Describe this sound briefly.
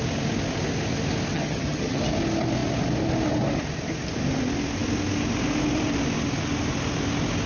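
JCB 3DX backhoe loader's diesel engine running under load, its pitch rising and falling as the loader bucket works. A few short knocks of rock against the bucket come through now and then.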